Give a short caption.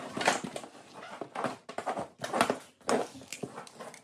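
Nylon harness webbing and metal buckles being pulled out of a cardboard box and laid out on a table: irregular rustling of the straps with knocks and clinks of the hardware, starting abruptly a moment in.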